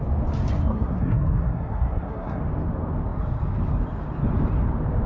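Steady rumbling noise of road traffic on the bridge, with wind buffeting the microphone. A short hiss about half a second in and a few faint clicks.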